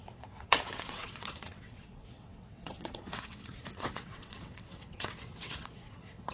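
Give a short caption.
Plastic packaging of an L.O.L. Surprise! Boys doll's blind-ball accessories being torn open and crinkled by hand. It comes in bursts of rustling.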